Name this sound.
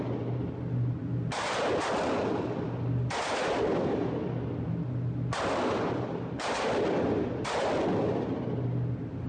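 pistol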